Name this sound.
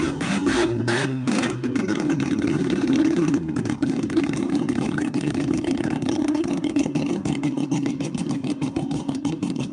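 race car engine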